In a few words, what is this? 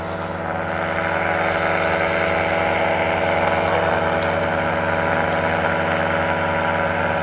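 paramotor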